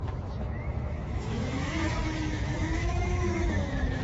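Camera drone's motors and propellers spinning up for take-off about one and a half seconds in, settling into a steady hum that wavers slightly in pitch.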